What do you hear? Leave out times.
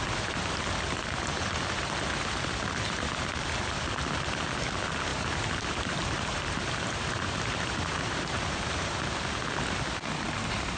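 Rain falling steadily on leaves and grass and into a puddle, a dense hiss full of small drop ticks.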